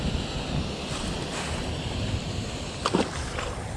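Wind buffeting the microphone: a steady low rumble. A short falling sound cuts through it about two and a half seconds in.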